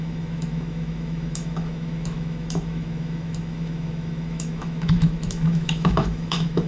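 Scattered, irregular clicks of a computer mouse and keyboard, over a steady low hum.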